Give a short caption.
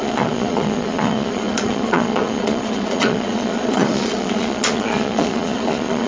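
A steady hum in a small workshop, with scattered light clicks and taps as tools and mower parts are handled.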